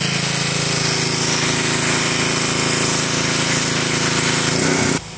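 Pressure washer spraying a brick patio: a loud, steady hiss of the water jet over the hum of its pump. The spray cuts off suddenly about five seconds in, leaving a quieter hum.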